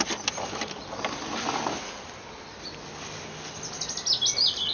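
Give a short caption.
Scattered light clicks and taps of small metal parts being handled on a Garrard 3000 turntable deck.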